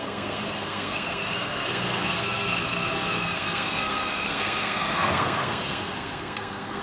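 CNC plasma cutting table's drive motors whining as an axis moves: the pitch rises about a second in, holds steady, and falls away around five to six seconds in, over a steady rushing machine noise.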